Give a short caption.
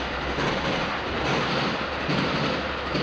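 Metra commuter train of stainless-steel bilevel coaches passing close by at speed.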